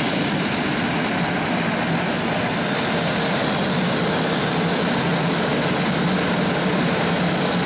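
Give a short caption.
Pilatus PC-21's Pratt & Whitney Canada PT6A turboprop and five-blade propeller running steadily at low power on the ground, as when taxiing.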